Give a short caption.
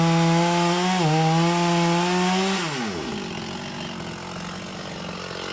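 Jonsered 630 two-stroke chainsaw running at full throttle through a birch log, its engine note steady under load.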